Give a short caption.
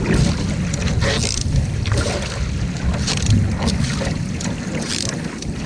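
Wind buffeting the microphone and water rushing under a canoe's hull.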